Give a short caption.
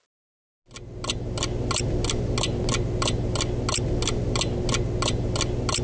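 Mechanical clock ticking.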